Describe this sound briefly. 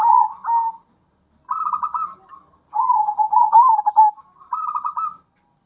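Zebra doves (perkutut) cooing.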